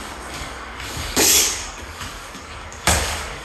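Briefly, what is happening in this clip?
Boxing gloves landing during sparring: about half a dozen sharp, irregularly spaced hits.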